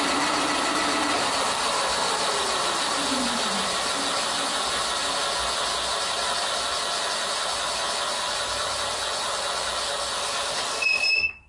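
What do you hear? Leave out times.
Rear hub motor of an electric fat bike spinning the raised rear wheel at top speed with no load: a steady electric whine with fat-tyre hum.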